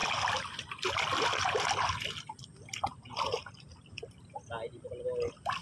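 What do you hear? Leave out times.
People wading and groping with their hands in a shallow, muddy ditch, with irregular sloshes, trickles and splashes of water.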